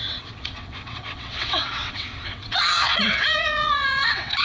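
A few short high squeaks, then a long, high-pitched squealing cry lasting about a second and a half, starting near the middle, and another brief squeal near the end.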